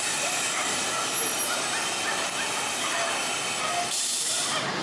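Garbage truck running at the curb, a steady mechanical drone, with a short sharp air-brake hiss about four seconds in.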